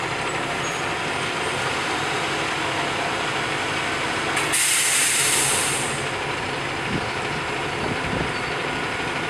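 Heavy engine running steadily, with a sudden loud hiss of compressed air about four and a half seconds in that fades over about a second and a half. A few light knocks follow.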